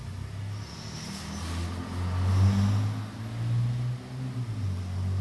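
Low engine rumble, its pitch rising a little and settling back, loudest around the middle.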